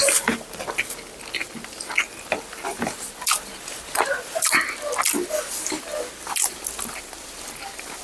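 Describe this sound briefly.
A man chewing and biting into pieces of spicy buffalo meat with rice, close to a clip-on microphone on his jacket.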